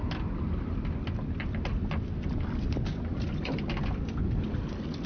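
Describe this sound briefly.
Wet cast net being handled and cleared of fish in a canoe.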